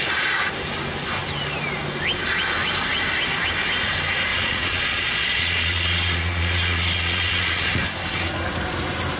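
A garden hose spray nozzle hisses steadily as it rinses a cast iron Dutch oven, with water splashing into the pot and onto a plastic tarp. The spray flushes out the rusty, foamy water left from a long vinegar-and-water soak.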